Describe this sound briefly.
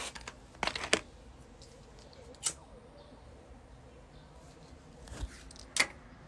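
Handling noise as a cigarette is taken from its pack and lit.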